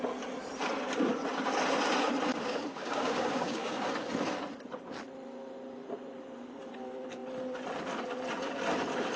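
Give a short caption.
Truck-mounted grapple crane working scrap metal.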